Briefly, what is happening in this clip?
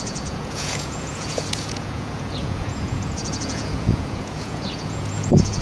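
Lamb tearing and chewing grass.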